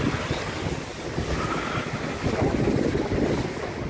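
Wind buffeting the microphone: an irregular, gusting rumble.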